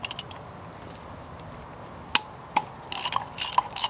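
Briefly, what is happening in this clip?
Hand socket ratchet clicking as it works a bolt on a wire-wheel hub and brake disc. A few scattered clicks and knocks come first.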